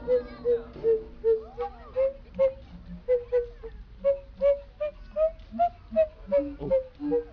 rudolstadt, theatre square, water orchestra - rudolstadt, theatre square, water orchestra 02
Another recording of the water orchestra. Here a violin player of the rudolstadt orchestra trying to intonate the tune of Freude schöner Götterfunken on a water pump organ.
soundmap d - topographic field recordings and social ambiences
6 October 2011, 16:21